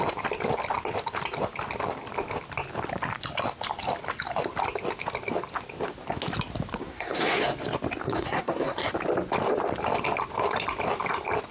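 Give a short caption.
Close-miked chewing and biting of ripe jackfruit, a steady run of wet, sticky smacks and crackles with a few louder bites along the way.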